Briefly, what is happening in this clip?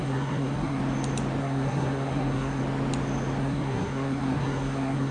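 A few faint computer-mouse clicks, scattered in pairs, over a steady low electrical hum.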